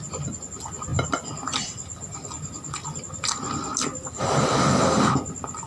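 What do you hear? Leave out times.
Eating with the hands: scattered soft clicks and smacks of chewing and of fingers picking rice and roasted chicken off a plate.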